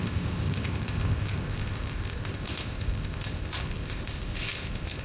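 Wood campfire crackling, with irregular sharp snaps and pops over a low steady hiss and a brief hissing flare near the end.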